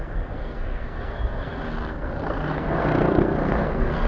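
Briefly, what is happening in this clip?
MBB Bo 105 helicopter in flight.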